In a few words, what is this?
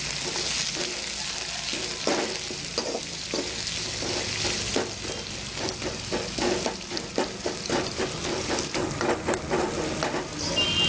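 frying onions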